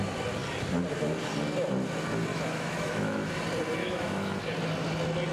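Engines of a farm tractor and then a water tanker truck driving along a sandy track, with the truck's steady engine hum growing in from about four seconds in. Voices in the background.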